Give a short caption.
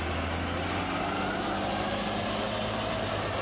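Heavy diesel engines of a Komatsu D58P bulldozer and a dump truck running continuously.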